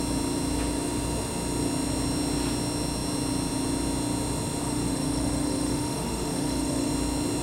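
Steady electrical hum and hiss of room tone, with a low buzz that waxes and wanes slightly. There are no distinct events.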